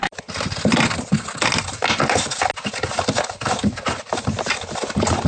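Hand scrubbing the cleaner-soaked painted metal around a car's fuel pump access opening with a cloth: an irregular run of short scratchy rubbing strokes.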